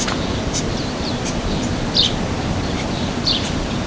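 Small birds calling: a few short, high chirps that fall in pitch, heard over a steady hiss.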